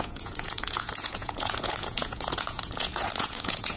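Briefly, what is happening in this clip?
Plastic wrapper of a packet of coffee biscuits crinkling and crackling as it is handled and squeezed in the hands, in stretches broken by a few short pauses.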